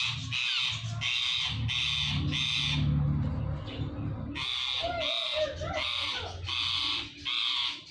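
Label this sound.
parakeet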